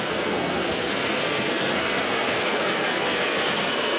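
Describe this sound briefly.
Boeing 737-800's CFM56-7B turbofan engines running at taxi power as the jet taxis past, a loud, steady rush of engine noise with a faint high whine over it.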